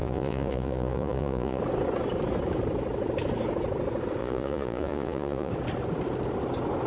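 Steady, fluttering drone of a guwangan, the hummer bow mounted on the head of a large Balinese fish-shaped kite, vibrating in the wind as the kite is flown.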